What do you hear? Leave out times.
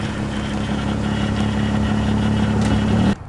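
A vehicle engine running with a steady low hum that slowly grows louder.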